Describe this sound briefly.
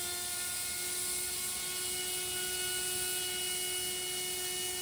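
Jet air starter unit running at its jet-start setting, feeding bleed air through its hoses to the 777-300ER.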